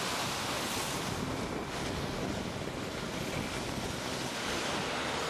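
Strong wind buffeting the microphone, with the rumble of semi-trucks passing close by on the highway.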